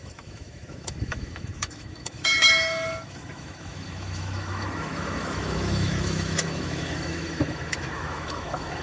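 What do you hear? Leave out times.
Road traffic passing close by, a low vehicle rumble that swells and fades a few times, mixed with frequent clinks and clatter of bowls and utensils.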